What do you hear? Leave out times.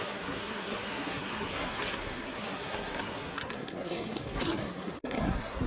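Steady rush of a fast river running high with spring runoff.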